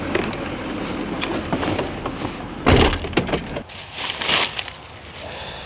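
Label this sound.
fishing rod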